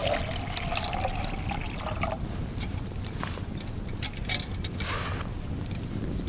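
Water poured from a titanium bottle into a titanium cup for about three seconds, while a wood campfire crackles.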